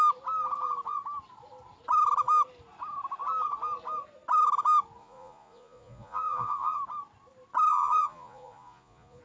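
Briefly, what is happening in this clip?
Zebra dove (perkutut) singing.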